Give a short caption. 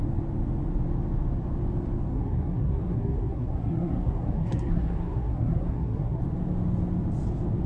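Cabin noise of a 2020 Chevrolet Silverado 1500 pickup driving at road speed: a steady low hum of engine and tyre rumble, with a few faint clicks.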